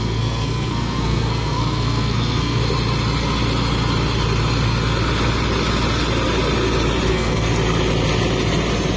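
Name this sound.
tractor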